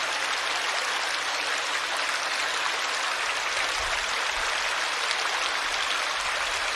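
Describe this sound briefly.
Small woodland stream running over a low cascade between mossy rocks into a pool: a steady rush of water with fine splashing.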